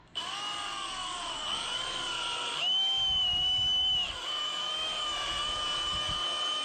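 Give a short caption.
Cordless drill with a step bit boring a 1-inch hole through a snowmobile's plastic side panel. Its motor whines in three long runs with short blips of the trigger between them.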